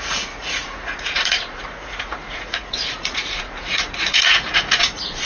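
A short-butt boat fishing rod being handled: scattered light clicks and clinks as its sections and hard fittings knock and rub, with a louder cluster of clicks about four seconds in.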